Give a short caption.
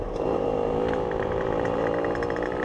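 Derbi Xtreme supermoto's two-stroke engine through a Voca Racing Rookie expansion-chamber exhaust, under way. The revs climb and drop back at several gear changes.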